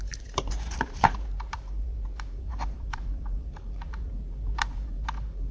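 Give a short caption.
Soldering iron work on a motherboard while its electrolytic capacitors are desoldered.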